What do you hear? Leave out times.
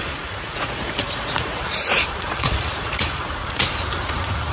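Wood fire crackling: about a dozen sharp pops and cracks at irregular intervals over a low steady background.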